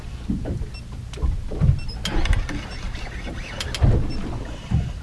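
Fishing reel being wound in under heavy load while a hooked conger eel is played on a bent boat rod, with scattered clicks and several low thumps.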